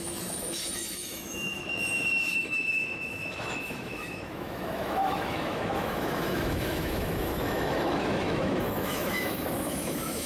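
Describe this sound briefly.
Freight cars of CN train M356 rolling past, their steel wheels squealing against the rails on a sharp curve: many high-pitched squeals that waver, come and go and overlap over the steady rumble of the wheels. The squeal is the sign of the wheels being forced round a tight curve.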